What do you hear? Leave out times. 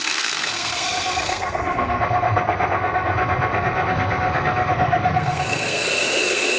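Electric drill driving a long blending shaft through watermelon flesh in a large aluminium pot.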